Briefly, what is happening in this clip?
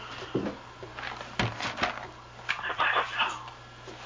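Rustling and handling noises of cat food being dished up.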